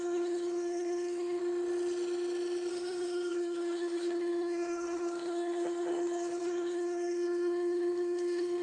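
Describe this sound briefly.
Makita 9820 electric wet sharpening stone running with a steady whine, while a steel plane iron held in a jig grinds against its 120-grit wheel with a hiss, rough grinding the bevel back toward 25 degrees.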